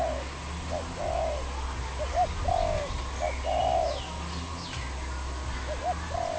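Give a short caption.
Spotted dove cooing over and over, in short phrases of two or three soft, low coos.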